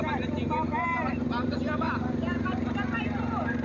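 Voices of a packed crowd talking over one another close by, with no single clear speaker, over a steady low hum.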